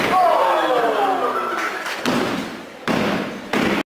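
Wrestlers hitting the ring canvas: a heavy thud right at the start and another sharp one near the end, in a large hall. Between them a long drawn-out vocal 'ooh' falls steadily in pitch.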